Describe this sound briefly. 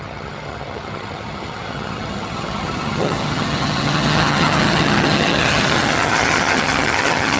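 An electric locomotive hauling red double-deck regional coaches passes through at speed.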